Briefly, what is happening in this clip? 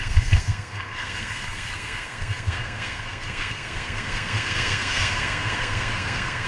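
Nordica Helldorado skis scraping and chattering fast over suncupped glacier snow, with wind rushing over the microphone.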